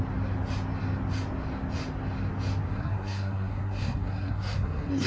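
Rapid, forceful breathing in a yoga breath-work exercise: short, sharp exhales about two a second over a steady low hum.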